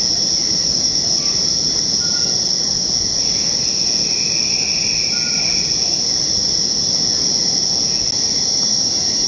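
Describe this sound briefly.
Steady, high-pitched drone of an insect chorus (crickets or cicadas).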